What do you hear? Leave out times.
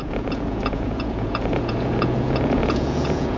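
Jeep being driven, heard from inside the cabin: steady engine and tyre-on-road noise.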